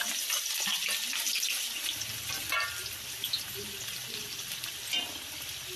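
Sliced onions frying in hot oil in a kadai: a steady crackling sizzle. Two sharp clinks stand out, about two and a half and four and a half seconds in, and a low hum comes in about one and a half seconds in.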